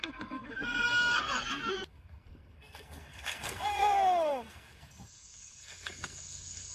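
High-pitched voices calling and exclaiming, with one long falling cry about three to four seconds in, along with some splashing of water.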